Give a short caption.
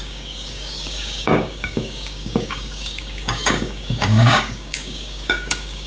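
A spoon and china plates clinking and knocking against each other and the tabletop.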